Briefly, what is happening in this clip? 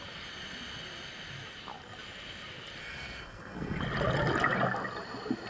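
Scuba regulator exhaust bubbling, heard underwater through a GoPro's waterproof housing.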